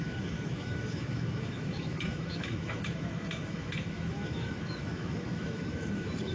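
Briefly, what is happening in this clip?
Outdoor lakeside ambience: a steady low rumble and a faint steady high hiss.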